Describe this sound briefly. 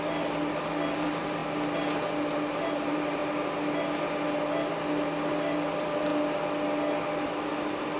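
Steady machine hum: a held low tone with a few overtones over an even hiss, with a few faint clicks.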